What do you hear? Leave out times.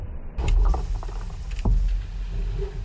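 Water slapping against a Hobie Revo 13 plastic kayak hull.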